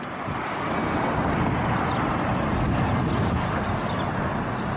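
Strong gusty wind buffeting the microphone, with road traffic going by; it swells over the first second and then holds as a steady rush.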